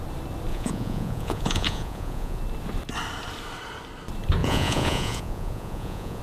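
Hand tools working the crankcase bolts of a Harley-Davidson WLC engine: a few light metal clicks about a second and one and a half seconds in, then a short rustling scrape about four and a half seconds in, the loudest sound.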